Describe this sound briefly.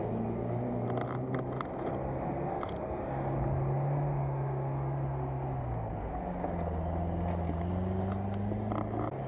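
Off-road 4x4 engines revving under load, first a UAZ-469 in mud and water, the revs rising and falling.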